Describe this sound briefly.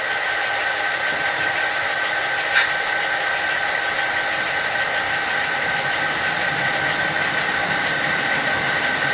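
Diesel locomotive engine sound running steadily at low throttle, played by an HO scale model locomotive's DCC sound decoder.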